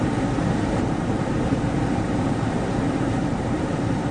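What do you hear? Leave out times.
Blizzard wind blowing hard and steadily.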